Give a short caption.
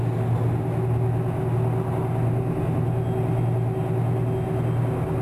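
Detroit Diesel 6V92TA two-stroke V6 diesel of a 1990 Orion I transit bus running with a steady, even hum, heard from inside the passenger cabin.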